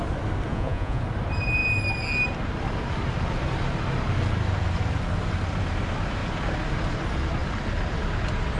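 Steady low rumble of street traffic and buses, with a brief high-pitched horn toot about one and a half seconds in.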